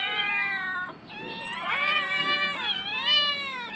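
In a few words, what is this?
cat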